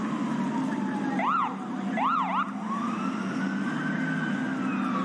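Emergency vehicle siren wailing with a slow falling tone. About one and a half seconds in it gives two quick up-and-down whoops, then climbs back into another slow rise and fall, over a steady low hum.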